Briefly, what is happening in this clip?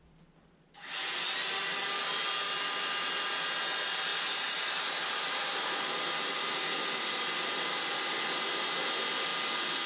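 Electric air pump inflating an inflatable swim ring.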